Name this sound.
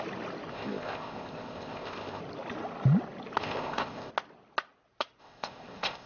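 wood chopping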